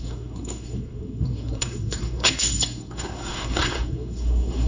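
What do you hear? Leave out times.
A person chewing and eating spaghetti, with scattered clicks and scrapes of a metal fork on a plate.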